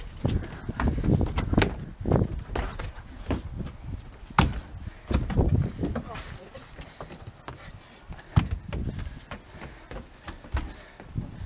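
Footsteps and thumps of a person running and vaulting over plywood walls on a wooden deck: irregular heavy impacts, several close together at times.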